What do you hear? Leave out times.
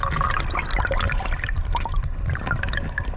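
Stream water rushing and bubbling, heard with the microphone underwater where a current plunges in and drives a plume of air bubbles. The rush is continuous, with many small clicks and pops.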